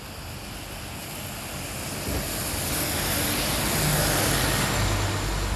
Soundscapes > Urban
Bus moving 25 mph
Bus moving at 25 miles per hour: Rusty sound of gravel on the road, revving engine, street background sound. Recorded with Samsung galaxy A33 voice recorder. The sound is not processed. Recorded on clear afternoon winter in the Tampere, Finland.
bus, field-recording, street, traffic